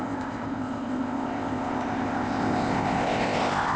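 ADL Enviro 200 single-deck bus approaching and passing close by. A steady engine hum is joined by rising engine and tyre noise, loudest just before the end as the bus goes past.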